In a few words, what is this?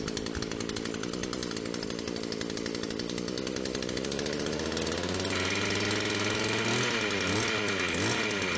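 brush cutter engine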